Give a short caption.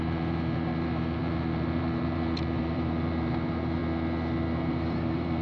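Aircraft cabin noise in flight: a steady engine drone with several steady humming tones over an even rush.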